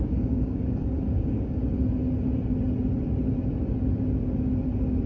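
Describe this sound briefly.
Cabin noise of a COMAC C919 airliner on final approach.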